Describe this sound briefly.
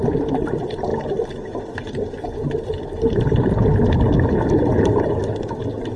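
Scuba diver breathing through a regulator underwater.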